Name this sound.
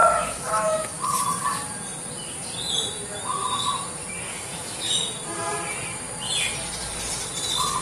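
rooster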